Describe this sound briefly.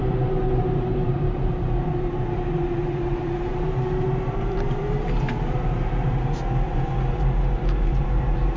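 Fendt tractor running steadily while driving along a gravel track, heard from inside the cab: a deep engine rumble with a whining tone that slowly rises and falls in pitch.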